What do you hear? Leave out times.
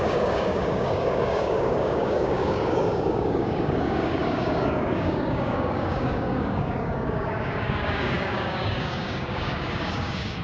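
Model jet turbine of a radio-controlled Mirage 2000 (30 kg thrust): a high whine that sags at taxi power.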